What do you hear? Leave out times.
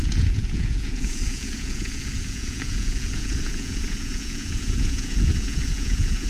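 Wind rumbling on a GoPro's microphone while a mountain bike is ridden along the trail, mixed with tyre and trail noise, with a few faint clicks.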